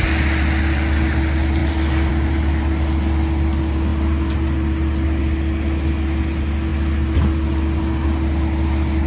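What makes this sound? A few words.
mechanical hum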